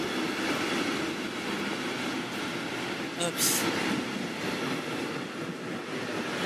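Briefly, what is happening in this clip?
Freight train of container wagons running through the station: a steady rumble of wheels on rail.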